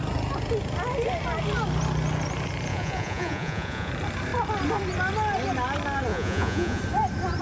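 Several people talking indistinctly over a steady low rumble.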